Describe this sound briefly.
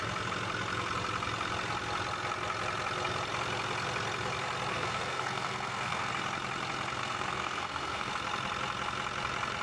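Ford 6.4L Power Stroke V8 turbo diesel idling with a steady diesel clatter.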